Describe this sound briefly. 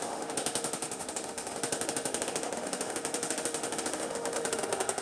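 Husqvarna 372 two-stroke chainsaw, just fitted with a welded-up muffler.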